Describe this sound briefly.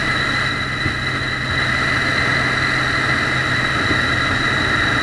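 Triumph Street Triple's inline three-cylinder engine running at a steady cruise under the rider, with wind noise rushing over the microphone.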